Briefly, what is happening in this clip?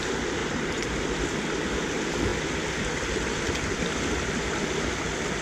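A small river flowing steadily over shallow riffles, with an even, unbroken rush of water.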